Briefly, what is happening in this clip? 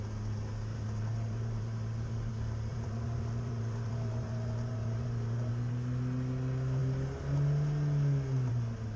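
Chevrolet Niva's four-cylinder engine running under load at steady revs as the car works in a deep, icy puddle.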